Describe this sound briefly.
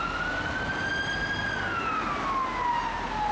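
Emergency-vehicle sirens in succession: an ambulance siren falling away.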